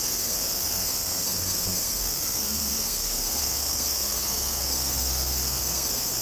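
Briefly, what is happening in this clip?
Chorus of higurashi cicadas (Tanna japonensis) as a steady high-pitched hiss.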